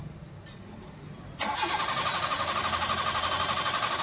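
Old-model Maruti Suzuki Wagon R's 16-valve petrol engine being cranked by the starter motor, starting about one and a half seconds in with an even, rapid rhythm and stopping abruptly near the end. It turns over briskly on a strong battery but does not fire or catch.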